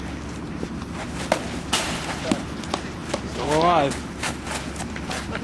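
Three sharp knocks in quick succession about one and a half seconds in, among them a bat striking a baseball. A couple of seconds later comes a long shout that rises and falls in pitch.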